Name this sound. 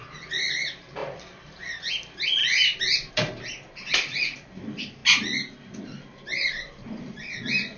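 parrot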